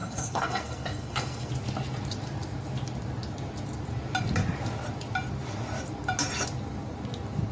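Black spatula scraping and tapping against a nonstick pan as chicken chilli gravy is scooped out onto a plate, giving a scatter of short scrapes and clinks over a low steady hum.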